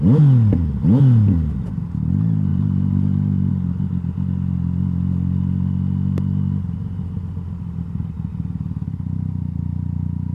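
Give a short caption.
Motorcycle engine heard from the rider's handlebar camera while riding. It runs steadily.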